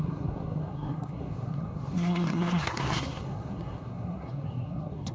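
Hands sloshing and splashing in muddy water while groping in a flooded hole for a fish, with a louder splash about two seconds in as the fish is pulled out, and a few sharp clicks near the end.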